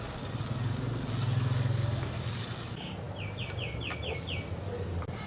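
Masala mixed in water poured into hot oil and fried onions in a clay pot, sizzling for about three seconds. Then the sizzle stops abruptly and a bird calls a quick run of about seven short high notes.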